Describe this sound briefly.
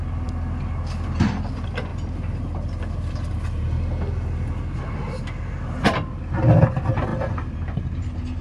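Backhoe loader's diesel engine running steadily as it digs and loads soil, with occasional knocks and clanks from the bucket and soil.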